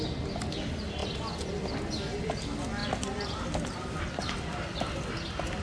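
Ginger cat crunching dry kibble at close range: irregular sharp crunches. Background street rumble and voices.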